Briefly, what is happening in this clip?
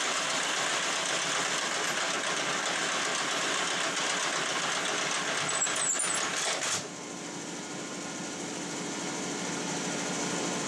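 Metal lathe taking a cut on a metal part: a loud, steady cutting noise with a fast, even chatter.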